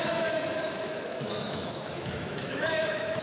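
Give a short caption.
An indoor basketball game: the ball bouncing on the hardwood court amid players' shouted voices, all echoing in the large gym.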